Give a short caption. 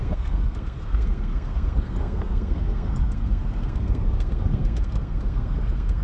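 Car cabin noise while riding in a moving car: a steady low rumble of engine and road.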